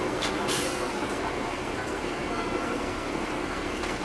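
Interior running noise of a 2009 NABI 40-SFW transit bus heard from the rear seats: its Caterpillar C13 diesel engine and engine cooling fans running steadily. A short click and a brief hiss come within the first second.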